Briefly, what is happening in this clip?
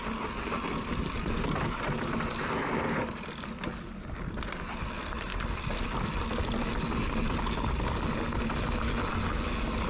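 Mountain bike riding down a dry dirt singletrack: knobby tyres rolling over dirt and leaf litter, with the bike clattering and knocking over bumps and wind rumbling on the microphone.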